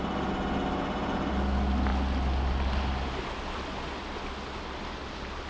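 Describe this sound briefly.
Bow wave rushing and splashing along a sailboat's hull under a low, steady engine drone.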